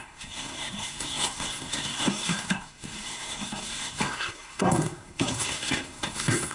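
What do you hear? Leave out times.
A metal teapot being scrubbed by hand with coal-stove ash: a continuous gritty rubbing and scraping.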